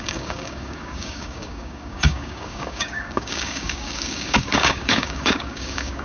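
Hoe blade striking packed earth and stone while digging: single sharp blows, one right at the start, one a couple of seconds in, then four in quick succession about three-quarters of the way through.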